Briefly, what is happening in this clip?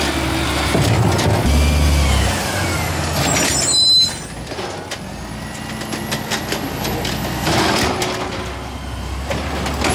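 Automated side-loader garbage truck emptying trash carts: the engine revs up and down as the hydraulic arm grabs, lifts and dumps each cart, with rising and falling hydraulic whines and repeated clanks of the cart against the hopper.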